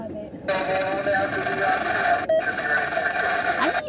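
Freight train passing with a loud, sustained high-pitched multi-tone sound. It starts about a second in, breaks off for an instant midway, then carries on.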